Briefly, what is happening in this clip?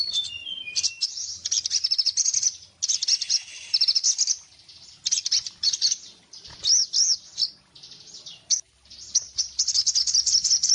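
Male olive-backed sunbird (sogon) singing hard in a cage.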